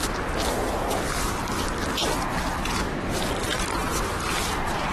river Drava, Dvorjane - feet, gravel-stones, mud, microphones